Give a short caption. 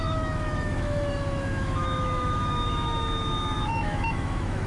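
Fire truck siren winding slowly down in pitch.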